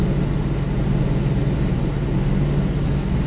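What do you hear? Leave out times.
Steady low mechanical hum that stays at one level throughout, with no breaks or changes.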